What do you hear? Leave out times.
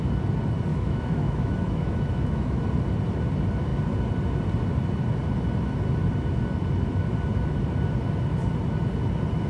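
Jet airliner cabin noise while descending to land: a steady low rumble of engines and airflow, with a thin steady whine above it.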